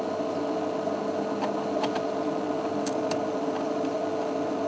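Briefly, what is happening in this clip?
A steady droning hum made of several held tones.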